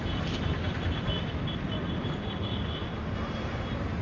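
Steady outdoor background noise: a low rumble of wind on the microphone over distant road traffic, with a faint high steady tone.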